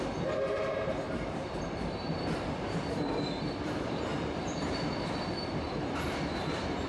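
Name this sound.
train carriages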